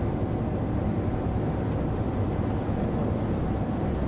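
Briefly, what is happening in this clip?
Steady engine and road noise inside a lorry's cab while driving.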